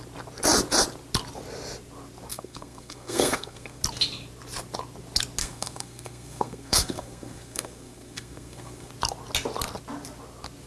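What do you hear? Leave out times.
Close eating sounds of steamed snow crab: crab shells cracking and crunching as legs are broken and the meat is pulled out, with chewing.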